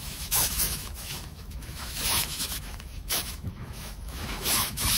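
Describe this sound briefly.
Nylon paracord pulled through a loop: a series of faint, short rasps of cord rubbing against cord at irregular intervals.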